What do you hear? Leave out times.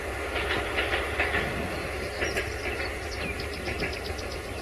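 Distant passenger train hauled by an LDH diesel-hydraulic locomotive.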